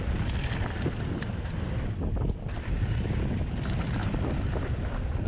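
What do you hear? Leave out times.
Wind buffeting the rider's action-camera microphone as a mountain bike rolls fast down a dirt trail, with tyre noise and frequent small ticks and rattles from the bike over rough ground.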